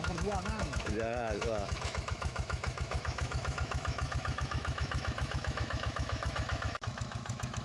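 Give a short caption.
Single-cylinder diesel engine of a two-wheel hand tractor chugging steadily under load while ploughing wet paddy soil on cage wheels.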